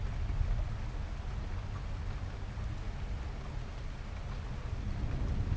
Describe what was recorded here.
Recorded from an attic room in a terraced house using LOM microphones